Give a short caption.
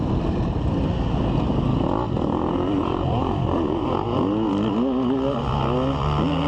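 Off-road dirt bike engine ridden hard, its revs rising and falling again and again as the rider accelerates and shifts across rough grass.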